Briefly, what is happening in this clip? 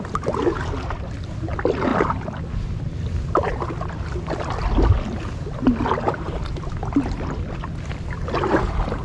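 Kayak paddle strokes.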